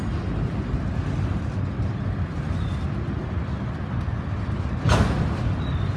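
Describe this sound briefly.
Freight train of autorack cars rolling past close by: a steady rumble of steel wheels on rail, with two sharp clanks.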